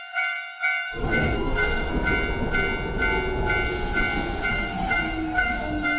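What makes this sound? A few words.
train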